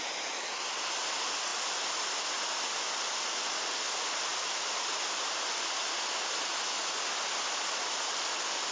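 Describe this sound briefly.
Whitewater of a fast mountain creek tumbling over boulders: a loud, steady rushing.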